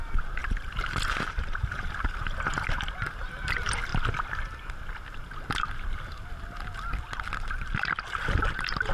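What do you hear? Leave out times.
Small sea waves sloshing and splashing against a camera held at the water's surface: a steady muffled wash broken by frequent sharp splashes and knocks on the camera.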